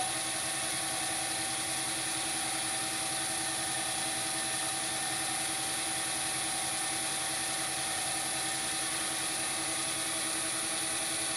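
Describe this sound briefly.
A Chinese mini lathe spins up to its fastest spindle speed.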